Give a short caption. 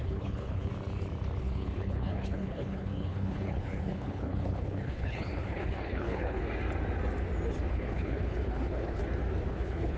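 Outdoor chatter of many people talking at once.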